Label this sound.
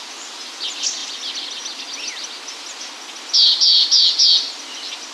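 bird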